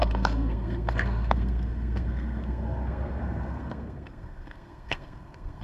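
Clicks and knocks of an action camera being handled, over a low steady hum that fades away over the first four seconds; a single sharper knock comes about five seconds in.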